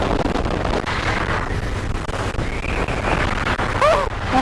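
Cruiser motorcycle running at a steady road speed, with wind rushing over the microphone.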